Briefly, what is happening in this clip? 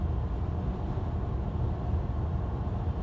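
Steady low rumble of a car cruising at highway speed, heard from inside the cabin: road and engine noise.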